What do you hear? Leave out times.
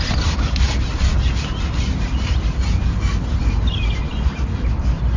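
Continuous close rubbing and rustling noise with a dense run of small scratchy ticks. A few short bird chirps come through at intervals.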